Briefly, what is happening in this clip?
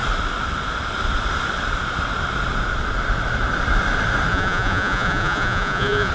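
Small quadcopter drone's motors and propellers humming steadily at a constant pitch, over the rush of surf churning among rocks.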